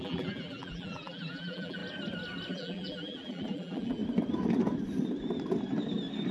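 A child's battery-powered ride-on jeep running across grass: a steady whirring from its electric motor and gears, louder from about three and a half seconds in, with a high, wavering tone above it.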